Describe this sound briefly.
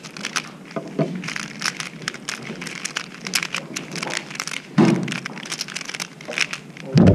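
Cubicle Volt MS Square-1 puzzle being turned fast in a speedsolve: a rapid, uneven run of plastic clicks and clacks as the layers turn and slice.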